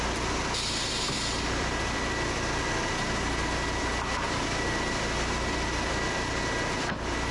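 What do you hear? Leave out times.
A Baker board edger and a Wood-Mizer band sawmill running together while sawing white oak: a steady engine hum under the constant whine of spinning saws.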